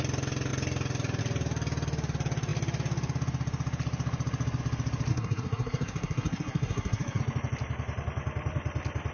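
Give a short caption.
Outrigger fishing boat's engine running steadily under way.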